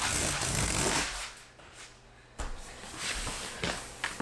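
Cardboard boxes being handled: the iMac box shifted inside its brown shipping carton, a noisy rustle and scrape in the first second, then quieter rustling with several sharp taps and knocks.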